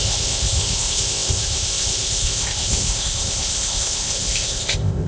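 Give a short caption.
Water from a push-button self-closing tap running into a small stainless steel basin.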